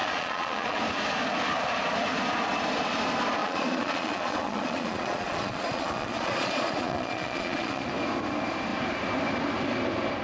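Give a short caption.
Airbus A319-100 twin jet engines spooling up to takeoff thrust.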